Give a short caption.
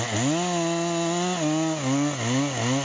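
Two-stroke chainsaw sawing the back cut of a birch trunk, its engine note dipping and recovering over and over as the chain bites into the wood.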